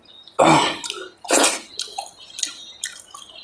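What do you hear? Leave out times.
Close-miked wet eating sounds from hand-eating hilsa fish in mustard curry: irregular smacks and squelchy clicks.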